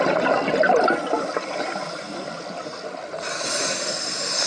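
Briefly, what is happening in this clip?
Scuba diver breathing through a regulator underwater.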